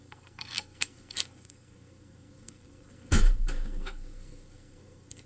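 Handling of a Parkside 3-in-1 hacksaw frame as its metal end piece and peg are refitted: a few light clicks, then one heavy dull thump about halfway through that dies away over about a second.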